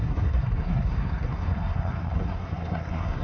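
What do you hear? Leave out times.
Royal Enfield motorcycle engine running steadily on the move.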